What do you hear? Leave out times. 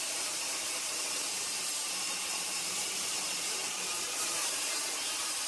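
Handheld angle grinder with an abrasive disc grinding steel at the welded joints of a square steel tube frame: a steady, gritty grinding noise with little letup.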